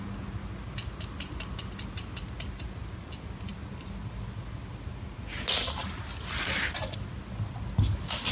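A kitten playing with a feather wand toy on a hard floor: a run of quick, light clicks and clinks, then two longer rustling, scraping noises.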